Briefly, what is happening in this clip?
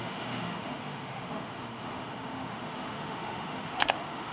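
Kubota MU5702 tractor's diesel engine running steadily as the tractor works loose dirt.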